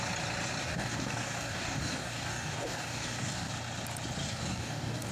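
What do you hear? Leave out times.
Deutz-Fahr 4050E 50 hp tractor's diesel engine running steadily under load while it drives a small round straw baler, with short mechanical knocks from the working machine.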